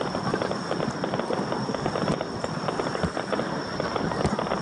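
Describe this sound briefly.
Fireworks display: dense, unbroken crackling and popping from many overlapping bursts, with no single big bang standing out. A steady high-pitched whine runs underneath.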